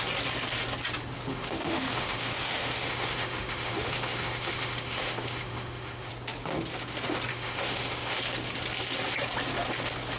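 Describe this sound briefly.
A crowd of raccoons eating dry kibble and marshmallows off a wooden deck: a continuous crackle of crunching, chewing and small clicks and taps, with the odd soft call among them.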